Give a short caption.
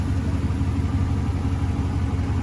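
2021 Ram 1500 pickup's engine idling steadily, heard from beneath the truck near its exhaust, a low even hum with no change in revs.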